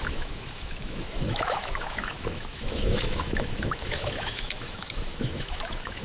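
Shallow creek water rippling and lapping around a wading angler, with scattered light clicks and ticks from the spinning reel and rod being handled.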